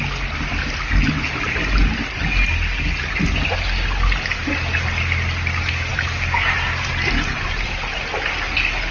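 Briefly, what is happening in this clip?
Water trickling down a wet rocky trail, under the low, steady rumble of a Jeep's engine as it crawls slowly over the rocks.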